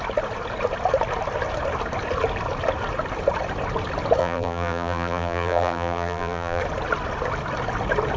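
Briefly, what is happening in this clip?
Clear river water flowing over a stony bed, heard through a camera microphone underwater: a steady wash scattered with many small clicks and pops.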